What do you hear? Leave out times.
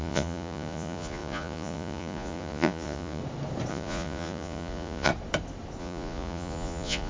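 Raw eggs being cracked one after another into a mixing bowl.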